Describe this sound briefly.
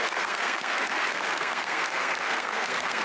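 Audience applauding steadily: a dense, even wash of many hands clapping.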